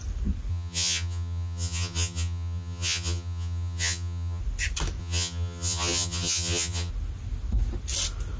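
A hand trigger spray bottle spritzing soapy water onto a chainsaw's crankcase in about a dozen short, irregular squirts, to show up an air leak by its bubbles.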